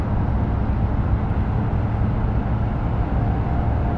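An engine running steadily, a constant low rumble with no change in speed.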